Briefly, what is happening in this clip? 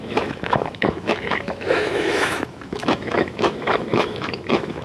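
Close-miked chewing of a mouthful of crispy fried chicken.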